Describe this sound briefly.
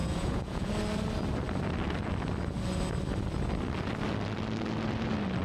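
DJI Phantom quadcopter's motors and propellers buzzing close to the microphone, a steady hum whose pitch wavers up and down as the drone adjusts its flight.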